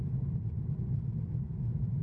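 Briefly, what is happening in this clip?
Boeing 737-800 cabin noise during climb-out: the CFM56-7B engines and the airflow make a loud, even, low rumble.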